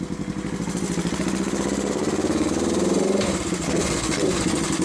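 Suzuki GS400's air-cooled parallel-twin engine riding toward the listener, getting steadily louder, with a brief dip in the engine note about three and a half seconds in before it picks up again. It runs cleanly, firing properly on its newly fitted Uotani ignition.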